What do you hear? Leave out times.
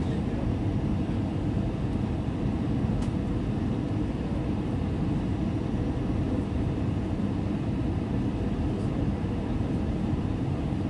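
Steady cabin noise of a passenger airplane on its landing approach: an even, low rumble of engines and rushing air heard from inside the cabin.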